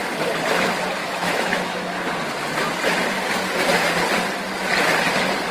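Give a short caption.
Steady rush of pool water lapping at the tiled edge, with splashing and pouring as a small plastic bucket is dipped in and emptied. A low steady hum runs underneath for most of it.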